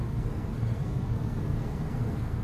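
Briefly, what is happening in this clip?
Steady low rumble and hum inside the cabin of an Iyo Railway 2000 series tram, a former Kyoto City tram.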